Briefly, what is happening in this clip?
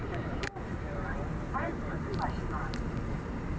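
Subway train running through a tunnel, heard from inside the front car: a steady low rumble of wheels and running gear. Indistinct voices come and go over it.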